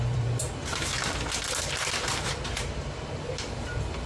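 Plastic bag of shredded cheddar crinkling and rustling as the cheese is shaken out, a run of quick light clicks that is thickest in the middle. A low steady hum stops under a second in.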